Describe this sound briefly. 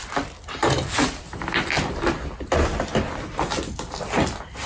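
Footsteps scuffing and knocking over a cluttered floor.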